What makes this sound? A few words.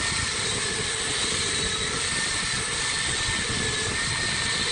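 angle grinder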